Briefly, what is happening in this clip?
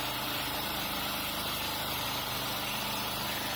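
Small ride-on lawnmower's engine running steadily as the mower drives across the lawn towing a homemade spiked aerator roller.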